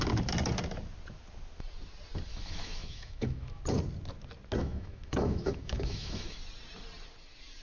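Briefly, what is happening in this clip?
BMX bike riding a backyard mini ramp: tyres rolling on the ramp surface, with clusters of thunks and rattles from the bike and ramp.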